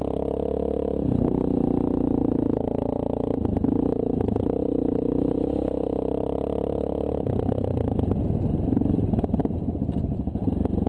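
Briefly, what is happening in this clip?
2009 Honda CRF230L dual-sport motorcycle's air-cooled single-cylinder four-stroke engine running on a dirt trail, its pitch rising and falling as the throttle opens and closes.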